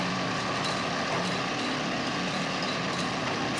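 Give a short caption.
Pasquali SB30 two-wheel tractor's engine running as it pulls a trailer.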